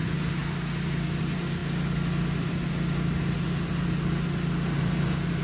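An engine running steadily at one speed, with a steady hiss over it.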